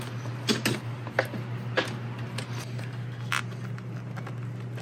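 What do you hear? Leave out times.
Scattered small metallic clicks and clinks as cable ring terminals and nuts are handled and fitted onto a winch's terminal posts, over a steady low hum.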